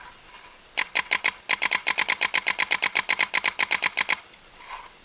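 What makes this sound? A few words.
paintball marker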